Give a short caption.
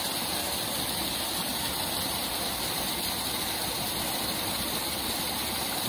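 Steady rushing of a waterfall: an even, unbroken water noise with no tone in it.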